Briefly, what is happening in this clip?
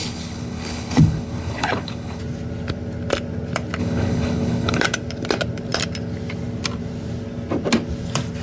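Hands squeezing and rubbing a squishy banana fidget toy: repeated soft swishing and rubbing noises.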